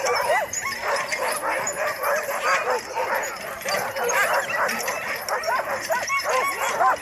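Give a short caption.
Many Alaskan huskies in a sled dog yard barking and yelping all at once: a dense, unbroken din of overlapping high calls.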